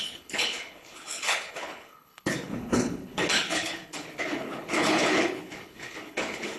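Metal clattering and clanking in an irregular run of knocks and rattles, with a brief break about two and a half seconds in and the loudest clatter a little past the middle.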